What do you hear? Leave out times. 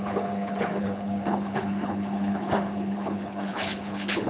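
Two front-loading washing machines, a Hotpoint Ariston and a Rainford, running a wash: a steady motor hum with many small ticks as the drums turn the laundry.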